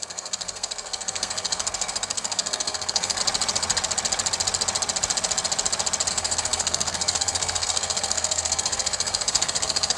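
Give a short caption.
Super 8 film projector running.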